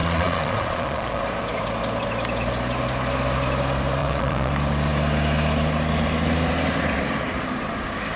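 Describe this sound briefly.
Vehicle engines idling, a steady low hum.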